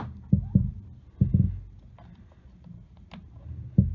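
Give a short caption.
Hands handling an ignition coil and small tools on a Ford 5.0L V8's plastic valve cover: a string of dull low knocks and light plastic clicks.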